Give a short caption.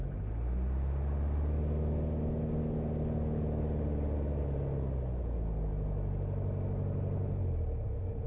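Piper Warrior II's four-cylinder Lycoming piston engine running at low taxi power, heard inside the cabin.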